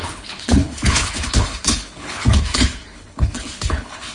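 A dog's short, sharp vocal sounds, repeated about two a second, breaking off suddenly near the end.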